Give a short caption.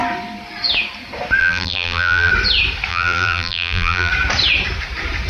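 A bird calling over and over.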